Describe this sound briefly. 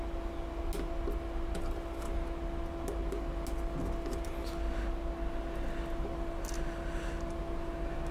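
Scattered light clicks and taps of hands and a small screwdriver handling parts and wires on a circuit board while a zener diode is swapped out, over a steady electrical hum.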